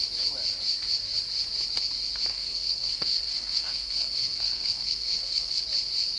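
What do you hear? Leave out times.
Cicadas singing in a loud, steady chorus with a fast, even pulse.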